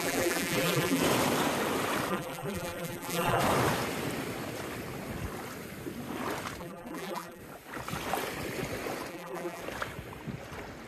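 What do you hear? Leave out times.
Small waves washing in over shallow sand.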